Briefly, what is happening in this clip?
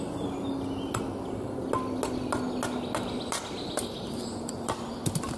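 Cold Steel Special Forces shovel chopping into wood on a stump to split it.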